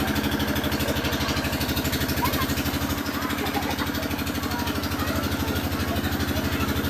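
A small engine idling steadily with an even, fast pulsing throb, about ten beats a second. Faint voices sound over it.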